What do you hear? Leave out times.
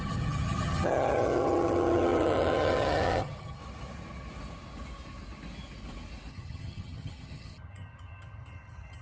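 Freight locomotive air horns sounding over the rumble of a passing train: three short blasts.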